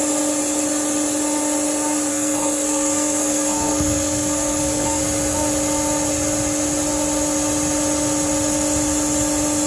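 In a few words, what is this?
CNC router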